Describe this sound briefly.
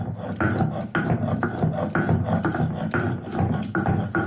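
Stone roller of a sil-pata grinding stone rolled back and forth over boiled greens, grinding them to a paste.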